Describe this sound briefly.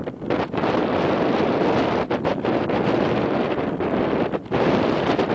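Wind blowing across a hand-held phone's microphone as it is carried along on a moving bicycle. The result is a loud, steady rushing roar with a few brief dropouts.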